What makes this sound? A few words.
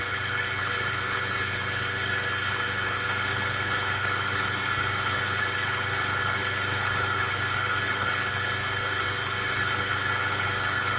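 paramotor engine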